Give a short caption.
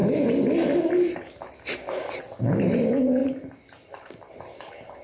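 Domestic cat growling in three long, low, wavering spells.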